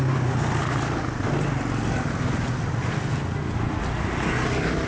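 Roadside traffic: a steady low hum of motor vehicle engines, motorcycles among them, with road noise.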